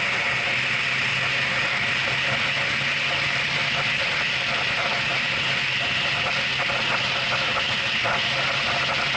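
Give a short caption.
Yamaha R6 inline-four sportbike engine running at a steady highway cruise, under a heavy rush of wind on a helmet-mounted camera.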